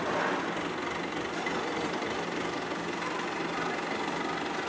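ACE mobile crane's diesel engine running steadily, a low engine hum under a general yard noise.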